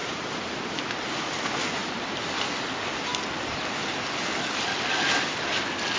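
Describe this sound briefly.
Leafy green branches rustling in bouts as they are handled and laid onto a thatched grass roof, over a steady rushing background.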